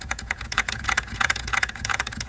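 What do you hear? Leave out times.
Razer Orange tactile mechanical key switches, which have a bump but no click, pressed one at a time and in short quick runs on a switch tester.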